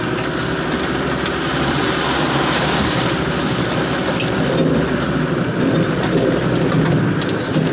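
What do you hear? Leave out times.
Land Rover Defender engine running steadily as the vehicle crawls over rutted mud tracks, heard from inside the cab, with occasional sharp knocks from the vehicle over the bumps.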